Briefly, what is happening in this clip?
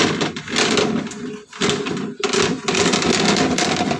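Plastic stacking chair being pushed across a tiled floor.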